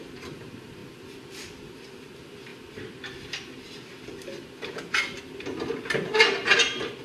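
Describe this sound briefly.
A plastic radiator support cover being handled and fitted over the radiator of a Toyota Camry.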